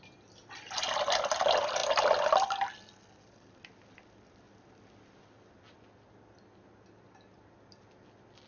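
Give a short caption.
Liquids poured into a stainless steel saucepan.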